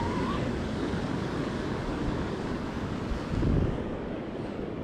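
Surf washing on the beach with wind buffeting the microphone; a brief louder low rush about three and a half seconds in.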